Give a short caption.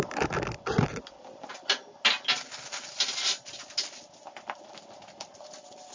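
Plastic hardware bags and paper crinkling and rustling as they are handled, with scattered clicks and knocks of small parts on a steel table.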